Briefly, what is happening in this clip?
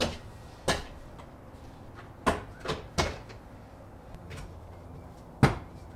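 Plastic interior trim panels of a Ford F-150 cab being pulled off by hand.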